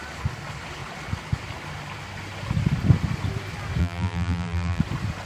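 Wind buffeting the microphone in uneven low rumbles over a steady open-air hiss.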